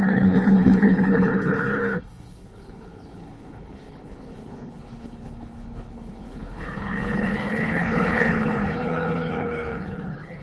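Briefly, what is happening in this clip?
Camel calling in two long, pitched, bellowing calls.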